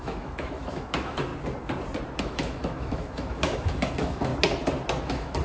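Footsteps and a golden retriever's claws clicking on a tiled floor as they walk along: irregular sharp clicks several times a second over a low rumble.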